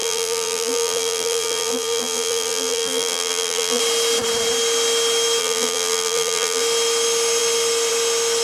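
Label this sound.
vacuum motor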